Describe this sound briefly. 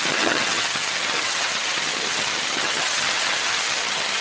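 A linked set of colored-star fireworks firing without a break: a dense, steady crackle and hiss of many small bursts.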